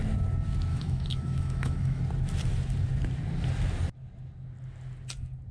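A steady low rumble with small clicks of wire and connector handling over it, cutting off abruptly about four seconds in. A quieter hum follows, and a single sharp click a second later as a butane lighter is struck to heat a solder-seal connector.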